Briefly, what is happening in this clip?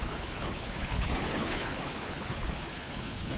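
Sea waves washing on the beach with wind on the microphone: a steady, even wash of noise.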